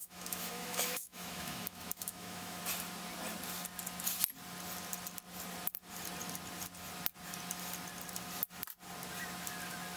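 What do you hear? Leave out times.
Metallic clinks and rattling of a steel timing chain and cam sprocket being worked loose and pulled off the front of an LS V8: irregular small knocks and jingles scattered throughout.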